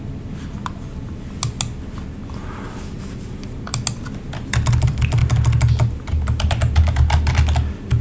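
Typing on a computer keyboard: a few scattered keystrokes, then about halfway in a fast run of typing lasting about four seconds, with dull low thuds under it.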